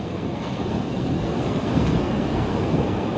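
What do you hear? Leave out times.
Small waves breaking and washing up a sandy beach.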